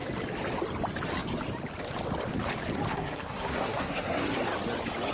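Wind rushing on the phone's microphone over the wash of shallow sea water, with faint distant voices of bathers now and then.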